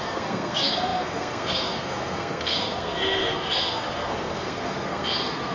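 A bird chirping repeatedly, short high calls about once a second, over steady outdoor background hiss.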